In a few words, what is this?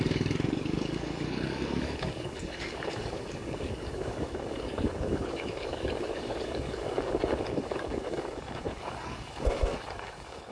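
motorcycle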